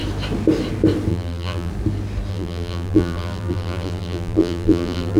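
Marker pen writing on a whiteboard: a series of short, faint strokes and taps of the tip as letters are written.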